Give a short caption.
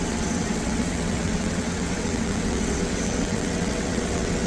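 Steady hum and whir of a powered-up Chiron FZ12 W vertical machining centre standing idle under power, with faint steady tones in it.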